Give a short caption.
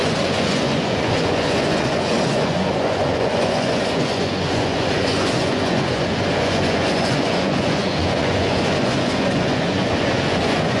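Romanian 060-DA (LDE2100) diesel-electric locomotive's horn.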